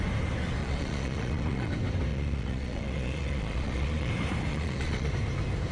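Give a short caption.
Double-stack intermodal container train rolling past, its freight cars' wheels rumbling and clattering on the rails.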